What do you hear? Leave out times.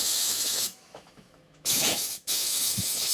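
Compressed-air blow gun blasting dirt off a two-stroke hedge trimmer's engine.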